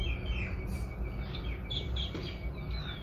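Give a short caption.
Outdoor ambience: many small birds chirping in short, scattered calls throughout, over a thin steady high tone and a low, uneven rumble.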